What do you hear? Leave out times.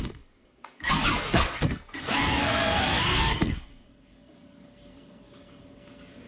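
GEPRC Cinelog35 cinewhoop drone's motors and ducted propellers whining, pitch rising and falling with the throttle.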